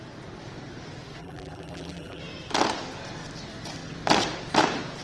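A squad of school scouts at marching drill on brick paving: a loud sharp sound about two and a half seconds in, then two sharp unison foot stamps about half a second apart, over a steady hum of background noise.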